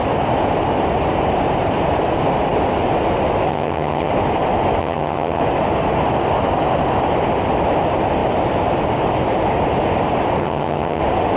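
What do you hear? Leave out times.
A steady, even rushing noise with no gunshots, dog sounds or other distinct events.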